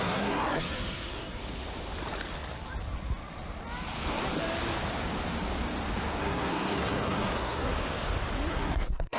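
Small waves washing onto a sandy beach, with wind on the microphone. The sound breaks off abruptly just before the end.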